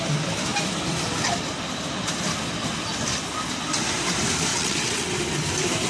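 Children's ride-on mini train running along its small steel track: a steady rumble from the wheels with occasional sharp clicks.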